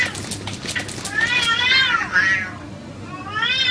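Two cats fighting, yowling at each other in about four calls that each rise and then fall in pitch, one of them fluttering. Quick sharp clicks from the swatting scuffle come through in the first second and a half.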